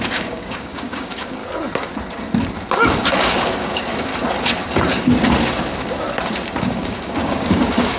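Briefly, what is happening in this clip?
Platform tennis rally.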